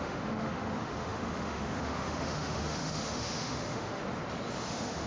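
Steady city street traffic noise as an MBTA Neoplan electric trolleybus and cars drive past, with a brief rise of hiss about three seconds in.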